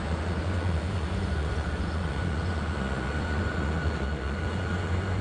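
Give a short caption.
Diesel locomotive approaching at the head of a short train.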